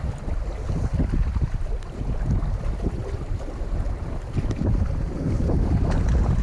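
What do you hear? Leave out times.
Wind buffeting the camera microphone.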